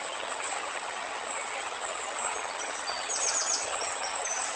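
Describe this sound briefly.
Shallow stream flowing steadily over stones, a constant rushing hiss.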